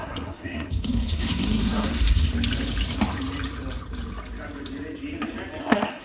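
Water running from a kitchen tap into a stainless-steel sink. It starts about a second in, runs for about three seconds and then dies away. A sharp knock comes about halfway through.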